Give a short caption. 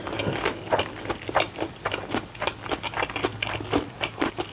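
Close-miked mukbang eating of saucy instant ramen noodles: three long, loud slurps and a short one, with wet chewing clicks in between.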